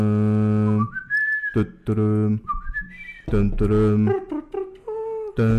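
A man's voice holds a low, steady chant-like hum on one pitch, broken by short whistles that glide upward in pitch, about half a second in and again around two and a half seconds in.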